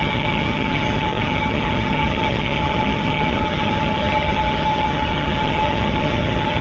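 Steady hum and hiss of aquarium aeration equipment, air pumps running and airstones bubbling in the fish tanks, with a constant mid-pitched whine over it.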